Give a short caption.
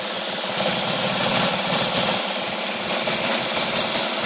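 Water jet spraying and splashing inside the enclosed box of a home-made model hydroelectric generator as it drives the turbine, with a steady mechanical hum running underneath.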